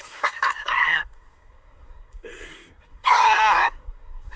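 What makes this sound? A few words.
human shouting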